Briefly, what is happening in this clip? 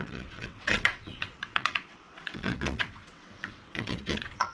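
Side cutters snipping component legs and prying small parts off a circuit board.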